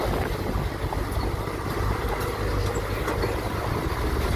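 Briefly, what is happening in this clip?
Dump truck's diesel engine running steadily while the hydraulic hoist tips the bed.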